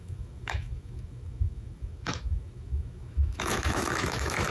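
Food packaging being handled: two light clicks, then about a second of crinkling and scraping near the end.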